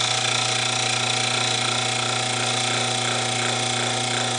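New-old-stock 1962 Leslie lower-rotor motor running unloaded on the bench, a steady electric hum with a whir over it. It seems to run good.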